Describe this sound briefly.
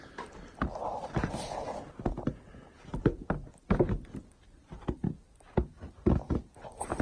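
Footsteps thudding on the plank deck of a snow-dusted suspension footbridge.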